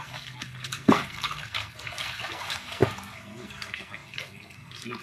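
Water splashing and sloshing in a concrete fish pond as a hooked catfish thrashes at the surface. Two brief sharp sounds stand out, about a second in and about three seconds in.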